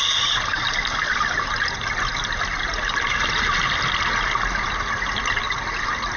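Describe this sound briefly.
Scuba diver breathing through an open-circuit regulator underwater.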